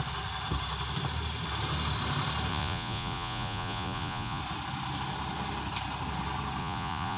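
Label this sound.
car engine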